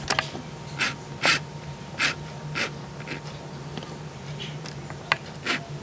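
Handling noise: a scattered run of short scratchy rustles and light clicks as a hand turns a small metal mini-axe bottle opener, over a steady low hum.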